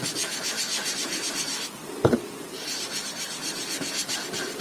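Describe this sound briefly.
Foam finger dauber rubbing ink over a small card.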